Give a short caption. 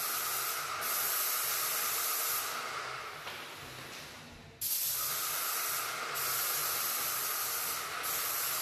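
Airless paint sprayer's gun hissing as primer is sprayed onto new drywall, in long passes broken by short trigger releases.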